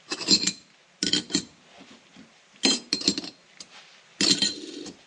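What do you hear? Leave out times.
Steel clutch plates and friction discs from a Toyota Supra limited-slip differential clinking against one another as they are handled and sorted, a dozen or so sharp metallic clinks with a short ring.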